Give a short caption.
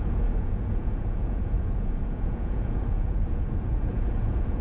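Car driving along a highway at a steady pace: a steady low rumble of road and engine noise that keeps an even level throughout.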